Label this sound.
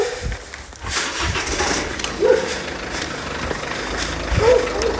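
dog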